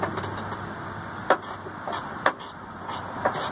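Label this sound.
car door hinge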